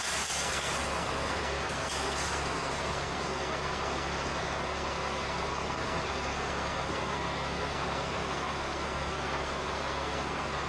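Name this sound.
truck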